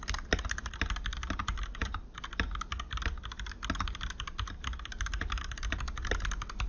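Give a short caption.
Fast, continuous typing on a Keychron V1 75% mechanical keyboard with Gateron Milky Yellow linear switches and thick PBT Cherry-profile keycaps, an unmodded board in the upper clack territory.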